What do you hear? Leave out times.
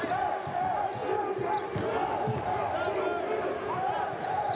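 Live basketball game sound on a hardwood court: sneakers squeaking in short bursts, the ball bouncing with a few thuds, and players calling out, heard clearly in a near-empty arena.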